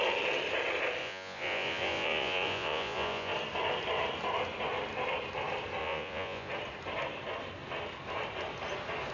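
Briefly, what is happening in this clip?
O gauge model trains running on three-rail track.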